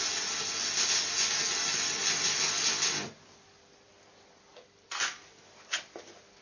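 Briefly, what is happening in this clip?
Electric arc welding.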